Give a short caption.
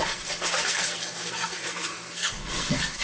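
Hands working an old cardboard carton open and pulling at the foil-wrapped ration block inside: soft, scattered rustles and scrapes of cardboard and foil.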